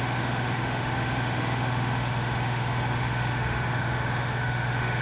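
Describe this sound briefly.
Detroit Diesel Series 60 inline-six diesel of a fire-service tower ladder truck running steadily at idle, a constant low drone, while its hydraulic front stabilizer jacks lower to the ground.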